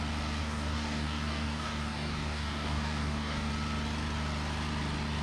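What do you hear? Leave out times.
John Deere 5045 tractor's diesel engine running steadily at an even speed while working a disc harrow.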